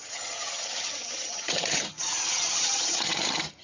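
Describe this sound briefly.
A sequence of woodshop power tools.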